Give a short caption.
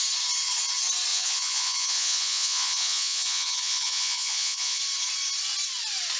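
Graphite angle grinder with a cut-off disc cutting through 15 mm thick steel plate: a steady, high grinding hiss over the motor's whine, which wavers with the load.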